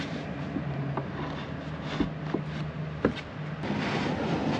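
A few short knocks and taps of wood on wood as small oak braces are fitted under a plywood false tailgate in a truck bed, the loudest a little past halfway. A low steady hum runs underneath.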